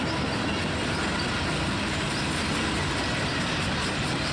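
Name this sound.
freight train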